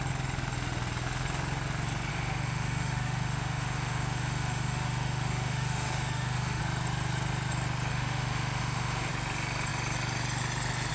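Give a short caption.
Lawn tractor engine running steadily while it drives a front-mounted snowblower, a constant low hum heard from a distance.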